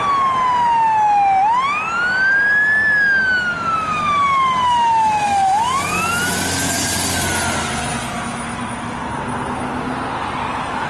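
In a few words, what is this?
siren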